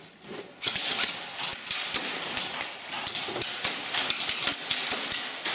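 Airsoft guns firing. A dense, rapid clatter of sharp shots starts about half a second in and keeps going.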